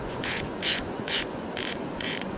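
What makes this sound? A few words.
fishing reel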